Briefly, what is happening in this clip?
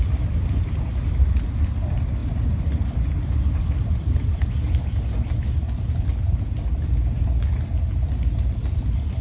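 Evening insect chorus: a steady, high-pitched shrill trill that runs on without a break, over a low rumble.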